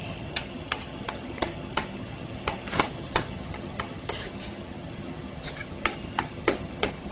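Steel knife blade clicking and tapping against a stainless steel plate while cutting soft steamed dhokla into pieces: a string of sharp, irregular clicks, about two or three a second, with a short pause midway.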